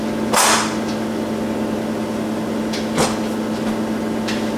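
A sharp knock about half a second in, then a softer one about three seconds in, from kitchen things being handled at the counter and cabinets. A low steady hum runs underneath.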